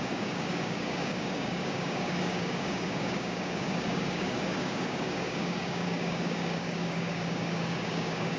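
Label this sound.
light aircraft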